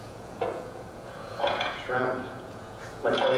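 Serving spoon and dishes clinking at a dinner table in a film soundtrack, heard through a hall's loudspeakers: a few separate clinks at about a half, one and a half and three seconds in.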